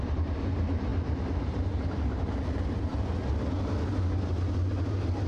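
A field of dirt late model race cars with GM 602 crate V8 engines running together on the track, a steady, loud engine drone.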